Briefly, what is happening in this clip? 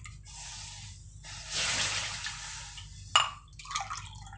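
Milk poured from a ceramic teacup into a metal kadai.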